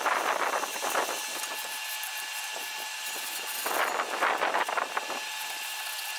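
Rear axle's differential being turned by hand at the pinion yoke, its gears grinding and rattling. The noise comes in two bursts, one at the start and one about three and a half seconds in.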